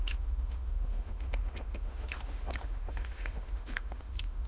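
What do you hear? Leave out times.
Close-miked eating of a soft cream cake: wet chewing and biting, with many small sharp clicks and scrapes of a metal fork against a paper box, over a steady low hum.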